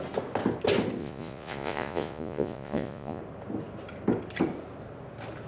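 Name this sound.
hand tools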